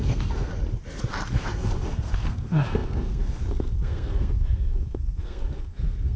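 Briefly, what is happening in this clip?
Wind buffeting a helmet- or bar-mounted action camera's microphone as a mountain bike rides a dry dirt singletrack. Many clicks and knocks come through, the bike rattling over bumps.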